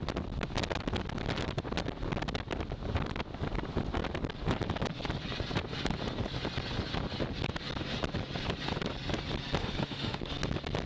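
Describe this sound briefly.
1963 Ford Thunderbird race car's engine running at speed on track, heard from the open cockpit. Wind buffets the microphone over a steady roar.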